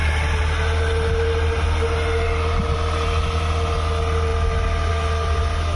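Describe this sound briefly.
Leyland six-cylinder diesel engine of a 150 hp tractor running steadily under load while pulling a tined cultivator through the soil.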